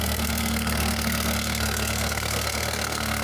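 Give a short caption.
Allis-Chalmers WC tractor's four-cylinder engine running as it plows snow with a front blade, its steady note growing louder as the tractor comes closer.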